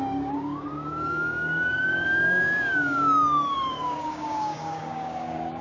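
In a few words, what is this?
police siren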